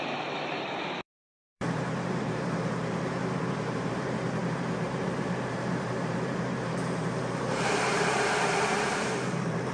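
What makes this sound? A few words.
fire truck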